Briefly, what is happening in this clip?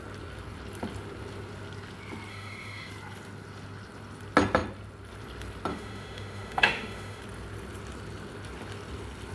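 Shrimp and vegetables sizzling in a frying pan while being stirred, with a utensil knocking sharply against the pan now and then.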